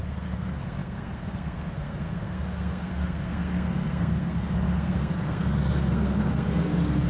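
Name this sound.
vehicle engine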